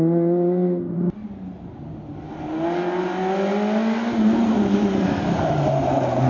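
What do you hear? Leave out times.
Peugeot 106 N2 rally car engine revved hard through the gears in several separate passes, the pitch climbing in each gear and dropping at every shift or lift off the throttle, the sound cutting sharply from one pass to the next.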